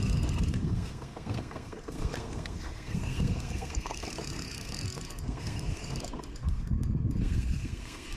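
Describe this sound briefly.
Pedal drive of a fishing kayak being pedalled: mechanical clicking and whirring.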